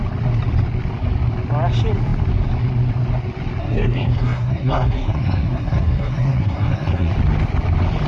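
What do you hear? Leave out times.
Wind buffeting a handlebar-mounted phone's microphone on a moving bicycle: a steady low rumble with louder surges. Short vocal sounds from the rider come through now and then, and there are a few sharp clicks.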